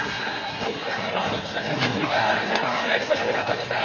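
Several men's voices talking over one another, indistinct chatter with no single voice standing out.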